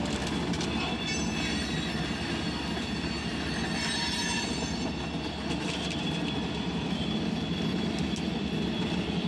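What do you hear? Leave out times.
Freight train of tank cars and covered hopper cars rolling past: a steady rumble of steel wheels on rail.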